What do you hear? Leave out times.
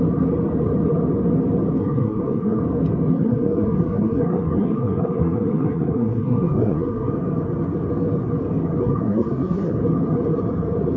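Steady cabin noise of a passenger aircraft in flight, heard from inside the cabin: a constant loud rumble with a steady hum.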